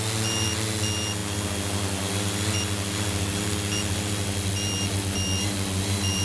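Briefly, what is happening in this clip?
3DR Y6 multicopter's motors and 15-inch propellers droning steadily in flight.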